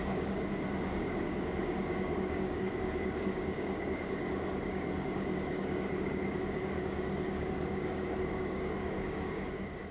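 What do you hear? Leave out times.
Western Pacific 913, an EMD F-unit diesel locomotive, running steadily at low speed as it moves.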